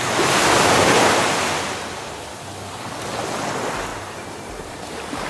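Ocean waves washing in surges, three swells of surf noise with the biggest about half a second in, over a low hum.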